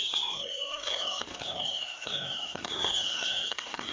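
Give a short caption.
Fireworks.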